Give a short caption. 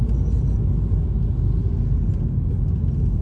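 Steady low rumble of a car's engine and road noise heard inside the cabin while driving.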